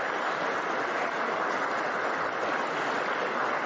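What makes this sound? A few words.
crowd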